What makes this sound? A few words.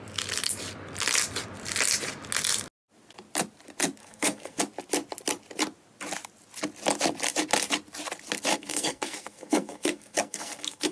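slime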